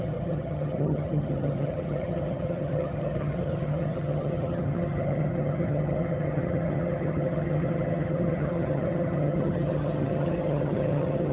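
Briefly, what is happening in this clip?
Adtranz class 220 diesel-electric locomotive approaching slowly with a train of tank wagons, its engine running with a steady drone that grows gradually louder as it nears.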